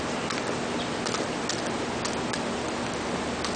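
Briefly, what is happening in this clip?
Budgerigar cracking and husking seeds with its beak.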